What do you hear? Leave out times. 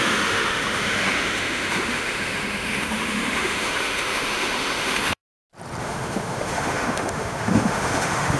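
Shallow sea water lapping and washing among rocks along a rocky shore, a steady rushing.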